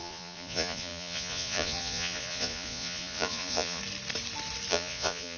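Sliced onions, green chilies and whole spices sizzling in hot oil in a kadai as they are stirred, a steady hiss with several sharp clicks.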